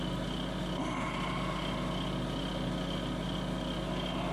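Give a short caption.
Steady low hum and hiss of room background noise.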